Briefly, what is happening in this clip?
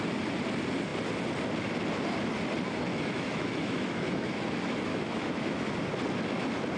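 Steady rumble of a catamaran ferry under way at speed, its engine noise mixed with rushing water and wind buffeting the microphone, with a faint high steady whine.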